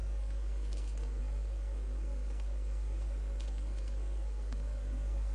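Computer keyboard typing: a few soft, irregularly spaced keystrokes as a short word is entered. A steady low electrical hum runs beneath the keystrokes.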